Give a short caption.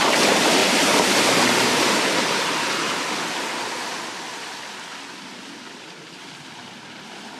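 Mercedes-Benz GLC 300d SUV driving through a muddy puddle.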